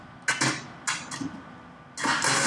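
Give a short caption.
A scoop rustling and crunching through a heap of popped popcorn, as popcorn is scooped up to fill a paper bag.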